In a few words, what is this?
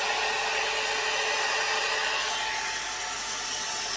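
hair dryer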